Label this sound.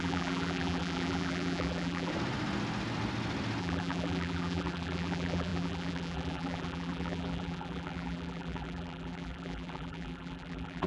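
car engine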